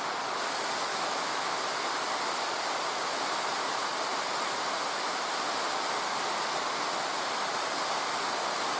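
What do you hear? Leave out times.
Torrential rain pouring down with a loud, steady rush that does not let up.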